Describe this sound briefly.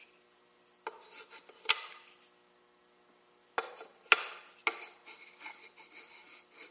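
Wooden game pieces handled and set onto a wooden board's dowel pegs.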